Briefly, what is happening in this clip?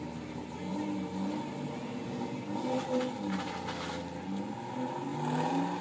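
Chevrolet Corvette C5's V8 engine and exhaust as the car pulls away and accelerates.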